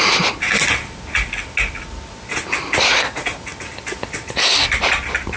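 Computer keyboard typing: a scatter of quick light key clicks, broken by three short breathy hissing bursts in the second half.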